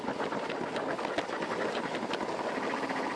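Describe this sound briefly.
Lego 9V train motor of the 4558 Metroliner running steadily: a constant whir with rapid, even ticking as the train rolls along its track.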